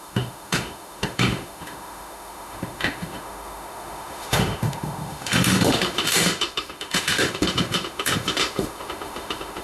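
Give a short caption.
Handling noises of a ceramic bowl and a black plastic dog-bowl stand: a few sharp knocks.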